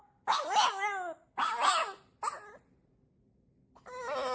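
A dog vocalising: three short, wavering yowls in quick succession, then after a pause a longer cry that starts near the end and falls in pitch.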